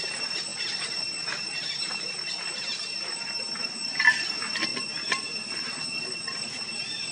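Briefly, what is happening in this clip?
Steady high-pitched insect drone.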